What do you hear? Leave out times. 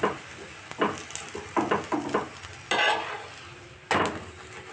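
Methi paratha frying in ghee on a tawa, with a steady sizzle. A metal spoon taps and scrapes many times against the bread and pan as it spreads the ghee.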